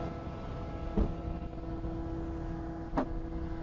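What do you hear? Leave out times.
Engine of a well service truck running steadily at constant speed, a held hum.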